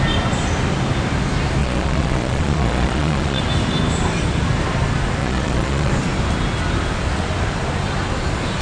Soundscapes > Urban
Quiapo, Manila Philippines
The Old Downtown of Manila known for the Black Nazarene where devotion and chaos coexist, chants rise over traffic and vendors calling out their wares. It’s faith in motion. Specific sounds you can hear: church masses, vehicle sounds, bargaining voices, people chatter transitioning to a quieter side.
People, Market, Manila, Quiapo, Street, Jeepneys, Vehicles, Urban, Field-Recording, Church